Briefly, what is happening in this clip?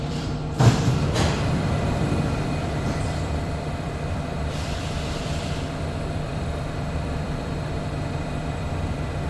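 Interior of an SMRT CT251 metro train running, a steady rumble with a constant hum.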